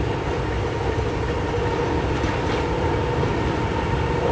Luzhou Station, New Taipei City - Sound from construction site
Sound from construction site
Rode NT4+Zoom H4n